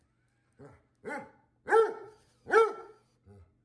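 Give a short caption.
Basset hound barking at a robot floor cleaner.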